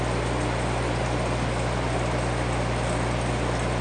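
Aquarium air pump running with a steady low hum, with an even hiss of air bubbling through the tank's air-driven filters and protein skimmer.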